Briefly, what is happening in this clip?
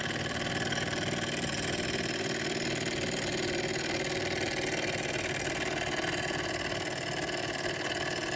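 Small Stirling engine running steadily at full speed on an oxyhydrogen (HHO) torch flame, a continuous mechanical whir over the hiss of the flame.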